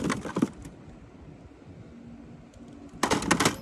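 Two short bursts of rapid clicking and clatter, one just after the start and one near the end, with a quieter background between.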